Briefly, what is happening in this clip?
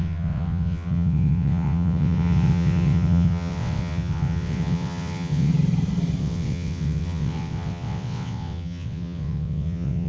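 Low, steady engine rumble of a nearby motor vehicle in street traffic.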